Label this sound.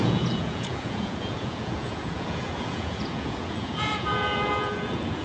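traffic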